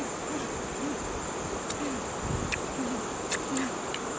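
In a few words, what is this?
animal calls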